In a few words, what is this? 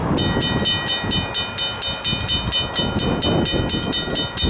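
crossing bell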